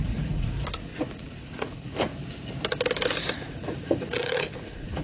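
Hand ratchet and socket clicking and clinking on the mower engine's shroud bolts as they are loosened, with a quick run of ratchet clicks about three seconds in and a short metallic scrape about a second later.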